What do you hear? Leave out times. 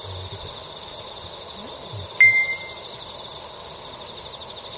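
Dusk outdoor ambience of steady high insect chirring, with a few short high notes over it.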